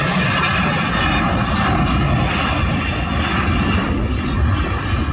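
Boeing 737 airliner's twin jet engines running loud and steady as it rolls along the runway: a high fan whine over a deep rumble.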